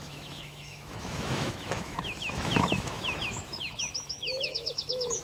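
Riverside birdsong: a small songbird sings a fast run of short, high chirps from about two seconds in, with a lower, wavering call from another bird joining past the middle. Just before the singing starts there is a brief noisy rush.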